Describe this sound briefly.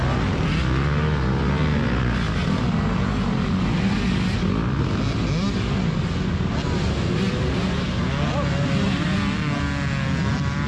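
Several off-road dirt bike engines running loud and continuously, their pitch rising and falling as the riders work the throttle.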